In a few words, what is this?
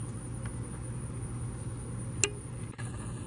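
duck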